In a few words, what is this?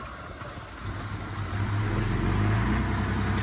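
diesel engine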